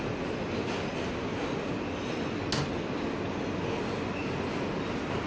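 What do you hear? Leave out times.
New York City subway car running between stations, heard from inside the car: a steady rumble and rattle of wheels on track.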